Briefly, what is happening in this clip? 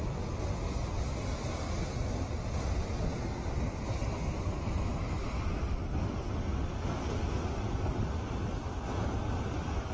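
Debris flow of mud and rocks moving down a channel: a loud, steady rumble of grinding and tumbling stones.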